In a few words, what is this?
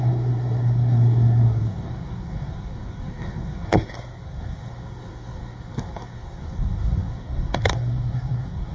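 arrow impact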